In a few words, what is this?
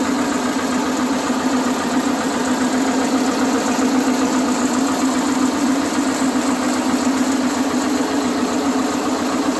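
tractor engine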